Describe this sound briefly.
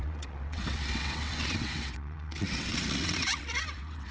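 Cordless drill with an 8 mm metal drill bit boring through the centre of a post box cam lock, destroying the pins inside. The drill runs in repeated spells with brief stops, the bit grinding against the metal with a high whine.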